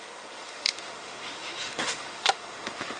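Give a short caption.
A knife cutting up a freshly shot duck, with a scatter of short sharp clicks and knocks as the blade works and pieces go into a metal pot.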